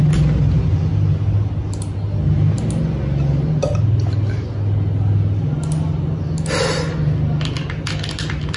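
Typing on a mechanical keyboard fitted with CMK Peach Blossom keycaps: a few scattered clicks, a short rustle around six and a half seconds in, then fast continuous keystrokes from about seven and a half seconds in, as the new keycap set is tried out in a typing test.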